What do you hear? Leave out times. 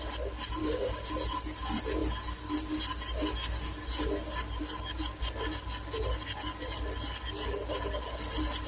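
A small electric fan running faintly.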